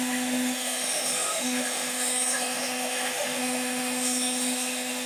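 Hair dryer running steadily, a constant rush of air over a low motor hum, blowing onto an iced-up refrigerator evaporator coil to defrost it.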